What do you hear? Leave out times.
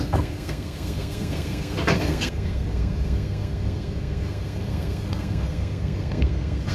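A train pulling out of the station, heard from inside the carriage: the steady low rumble of the running gear as it gathers speed.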